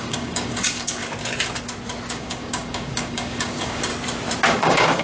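A toaster oven's mechanical timer ticking steadily and rapidly over a faint low hum. Near the end come a few louder scrapes and clatters of a metal spatula and brush against the foil-lined baking pan.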